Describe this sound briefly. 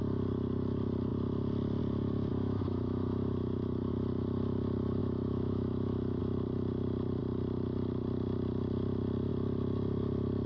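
Four-wheeler engine running at a steady speed, loud and even, with only slight shifts in pitch.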